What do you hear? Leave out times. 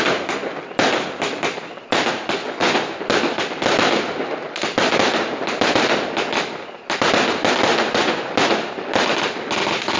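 Fireworks going off at close range.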